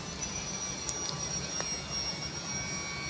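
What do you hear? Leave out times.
Aluminium profile roll-bending machine running while a window section is rolled into an S-shaped arch: a steady low hum with a thin high whine over it and a few faint clicks.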